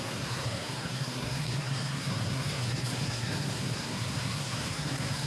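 Forest ambience: an insect drones on one steady high note over a low background hum, with a few faint clicks.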